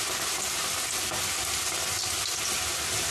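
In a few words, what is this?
deep frying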